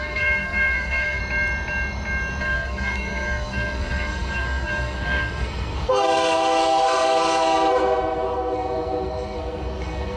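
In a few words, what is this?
train horn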